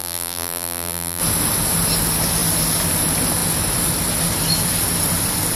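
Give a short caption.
Garden hose nozzle spraying a fine shower of water, a steady hiss, with a continuous high-pitched insect trill behind it.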